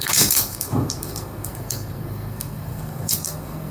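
Raw shrimp being peeled by gloved hands: a few short crackles and squishes as the shell pulls away from the flesh, most of them in the first second and one more near the end.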